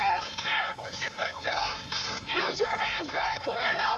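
Several people's voices calling out over one another, with pitch rising and falling in quick arcs; no words can be made out.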